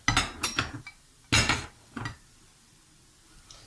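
Ceramic bowl handled and set down on a glass-ceramic hob, with a metal spoon and tongs clinking in it: a few sharp clinks and knocks in the first two seconds or so, the loudest about one and a half seconds in.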